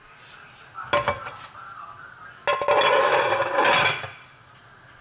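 Aluminium lid being put on a large aluminium cooking pot: a short clank about a second in, then a longer rattling, ringing clatter of metal on metal as the lid settles, stopping a little after the four-second mark.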